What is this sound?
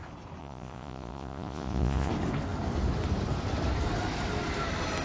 Soundscapes > Urban
Bus passing by 22
Where: Hervanta Keskus What: Sound of a bus passing by Where: At a bus stop in the evening in a cold and calm weather Method: Iphone 15 pro max voice recorder Purpose: Binary classification of sounds in an audio clip